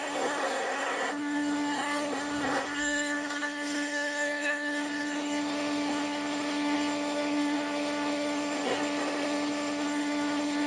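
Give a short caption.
Electric router with a 12 mm flush-trim bit cutting finger-joint slots in 18 mm wood: a steady motor whine with the noise of the cut running along under it.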